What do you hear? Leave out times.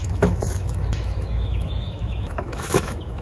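Two light knocks from a long wooden pole being handled, over a steady low outdoor rumble.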